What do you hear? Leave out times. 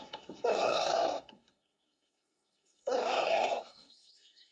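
An anteater calling.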